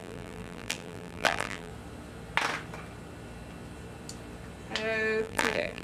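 Plastic markers being handled at a table: a few sharp clicks and taps. A short, high, steady vocal sound comes about five seconds in.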